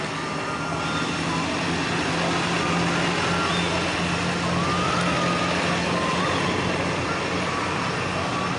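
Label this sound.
vehicle engine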